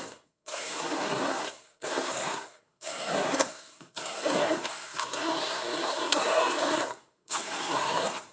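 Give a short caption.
Electric immersion stick blender running through a pot of chunky roasted-vegetable soup, pureeing squash and tomatoes in broth.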